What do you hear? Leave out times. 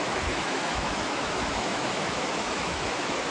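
A rocky mountain creek rushing over boulders and small cascades, a steady rush of water.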